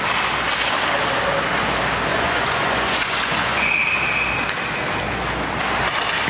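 Steady din of an ice hockey rink, an even hiss of crowd and arena noise, with one short, high referee's whistle a little past halfway as play stops at a scramble in front of the net.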